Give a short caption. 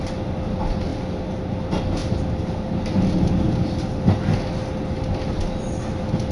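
Inside the cabin of a diesel local train on the move.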